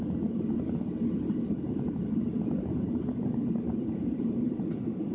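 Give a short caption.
Jet airliner in flight heard inside the cabin: a loud, steady rumble of the engines and rushing air, unchanging throughout.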